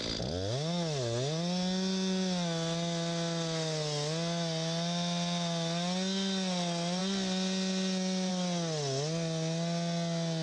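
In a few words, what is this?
chainsaw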